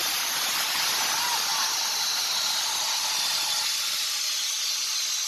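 Loud, steady hiss of compressed air escaping from a truck's air system beside the air-suspension bag, its lower part dropping away about three and a half seconds in.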